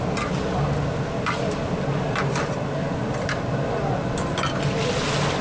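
Sweet potato balls sizzling as they fry in a wok of hot oil, with a metal ladle clinking against the steel wok and basket several times. About five seconds in, a rush of splashing as oil pours down into the steel bowl.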